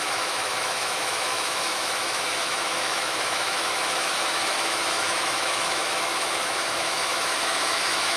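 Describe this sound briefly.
Claas Lexion 660 combine harvester running while cutting spring barley: a steady mechanical noise of its engine and threshing machinery, with several steady humming tones on top.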